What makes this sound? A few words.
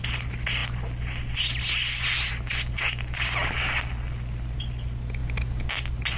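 aerosol spray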